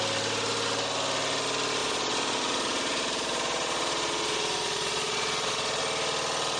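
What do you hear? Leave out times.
Candy Smart washing machine spinning its drum during a 1400 rpm spin cycle: a steady motor whine over a rumble.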